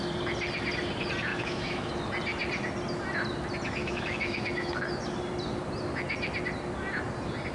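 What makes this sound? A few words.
animal calls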